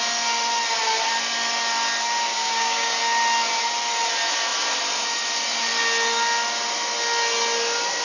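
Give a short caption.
Electric chainsaw on a Logosol F2 chainsaw mill ripping a log lengthwise, fed along the rail.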